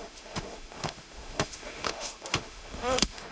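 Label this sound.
voices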